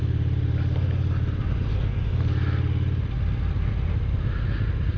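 Yamaha Star Bolt's air-cooled V-twin engine running under way, a steady low beat with wind and road rush over it. Its note shifts about one and a half seconds in and again a little past three seconds.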